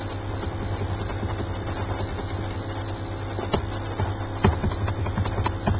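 Steady low electrical hum with a few faint fixed tones above it, broken in the second half by several short sharp clicks: computer mouse clicks while stepping through swing videos in analysis software.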